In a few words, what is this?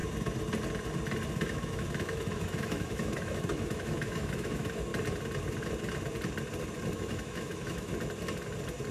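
stand mixer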